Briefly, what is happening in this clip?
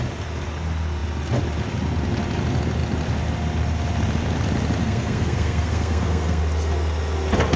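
Diesel engine of a compact loader running steadily while it digs out ground.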